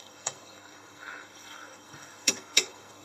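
Sliced onions frying in oil with a faint sizzle, and a stirring spoon knocking sharply against the pan three times: once about half a second in, then twice close together near the end.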